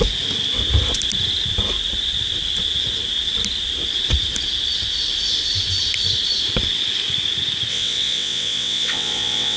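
A steady high-pitched chorus of small calling animals, with several short sharp knocks and clicks over it.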